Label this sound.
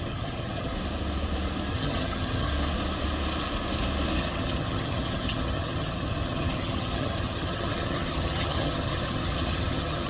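motor grader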